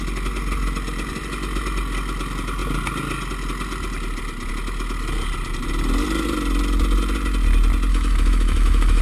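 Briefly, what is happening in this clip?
Off-road motorcycle engines running at low to middling revs, rising and falling as the bikes pick their way up a rough trail.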